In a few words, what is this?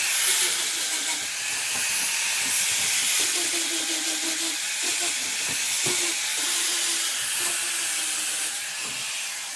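angle grinder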